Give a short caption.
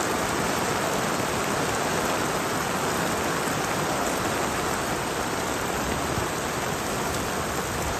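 Heavy rain falling steadily, a dense, even hiss of downpour.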